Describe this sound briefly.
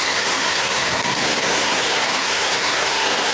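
Steady hiss of tyres rolling on a wet, rain-soaked road, with spray coming off the wheel.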